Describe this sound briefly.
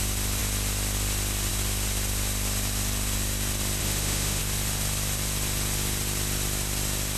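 Steady hiss with a low, even hum underneath and nothing else: the background noise of the recording.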